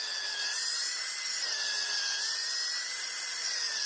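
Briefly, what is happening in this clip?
Cordless drill with a 12 mm bit boring a tap hole into a birch trunk. The motor whines without a break.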